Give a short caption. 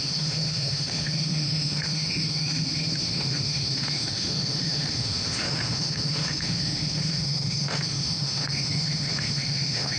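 A steady chorus of insects, a continuous high trilling with a weaker lower trill coming and going, over a low steady hum and a few faint scattered clicks.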